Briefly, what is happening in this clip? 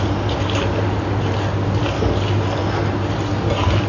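A spatula stirring and tossing raw potato chunks and sliced onions in a wet yogurt-and-spice marinade in a glass bowl.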